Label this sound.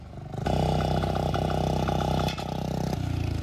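small engine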